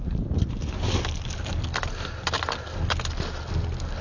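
Loose scree rock crunching and clattering, a handful of sharp clicks over a steady low rumble.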